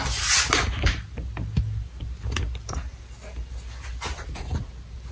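Handling noise from a phone camera being picked up and repositioned: one sharp click about three quarters of a second in, then faint scattered taps and rubbing.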